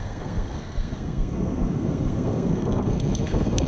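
Steady low rumble of wind buffeting the microphone over a running boat motor. About three seconds in, a fishing reel starts clicking in a short irregular run of sharp ticks while a king salmon is being played.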